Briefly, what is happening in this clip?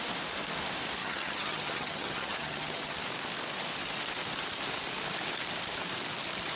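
Thin plates of broken sea ice shuffling and rubbing against one another, a dense, rain-like crackle of many small clinks and tinkles that swells louder a few times.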